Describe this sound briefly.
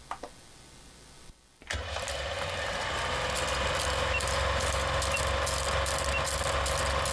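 Intro soundtrack.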